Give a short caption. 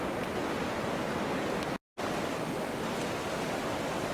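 Fast-flowing river rushing over rocks and rapids.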